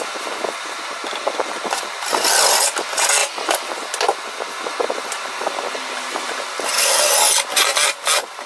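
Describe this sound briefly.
Cordless screwdriver running in several short bursts as it drives screws through metal ball-bearing drawer slides into a wooden cabinet, with clicks, knocks and metallic rattles of the slides and wood being handled between the bursts.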